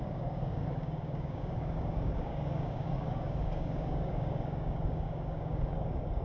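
Motorcycle running at riding speed in city traffic: a steady low engine hum under road noise.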